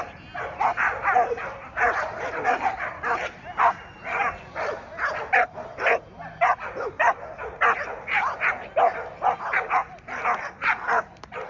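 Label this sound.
dog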